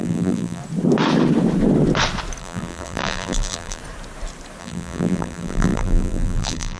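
Footsteps and rustling on rocky, grassy ground with a few sharp knocks, then near the end a single sharp shotgun shot, the loudest sound, fired at a flushed partridge.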